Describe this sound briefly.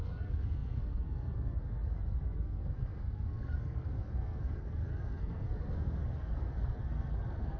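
Autorack freight cars rolling past close by, steel wheels on the rails making a steady rumble.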